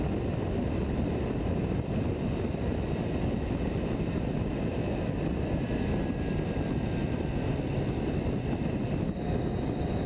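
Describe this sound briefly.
Yamaha Diversion motorcycle's air-cooled inline-four engine running steadily at road speed, with wind rushing over the microphone.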